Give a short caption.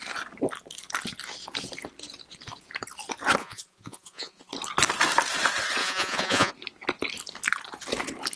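Close-miked crunching and chewing of breaded fried chicken fingers and crinkle-cut fries, crisp bites and irregular mouth sounds, with longer dense stretches of crunching.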